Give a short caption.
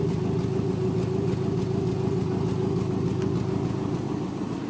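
1984 Range Rover's V8 petrol engine idling steadily, heard at the exhaust tailpipe: it is running well after sitting unstarted for four years.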